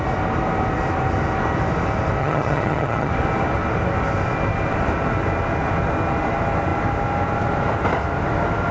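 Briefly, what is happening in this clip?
Kintetsu 1810 series electric train running, heard from motor car Mo 1826: a steady rumble of wheels on rail under several traction motor and gear whines. The whines rise slowly in pitch as the train gathers speed.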